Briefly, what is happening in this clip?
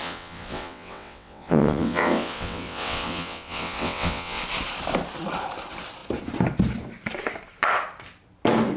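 Clear plastic packaging wrap crinkling and cardboard rustling and scraping as the contents of a shipping box are handled and pulled out.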